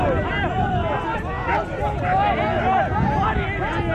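Several voices talking and calling out at once, overlapping, from players watching a point of ultimate frisbee.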